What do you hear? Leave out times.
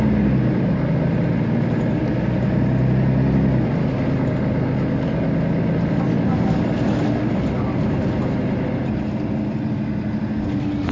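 Mercedes-Benz Citaro Facelift city bus idling while stopped: a steady low diesel hum.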